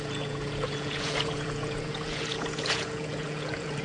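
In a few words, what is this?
fish splash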